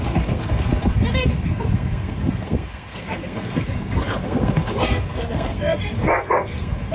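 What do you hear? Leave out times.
Alaskan Malamutes barking and vocalizing as they play rough together.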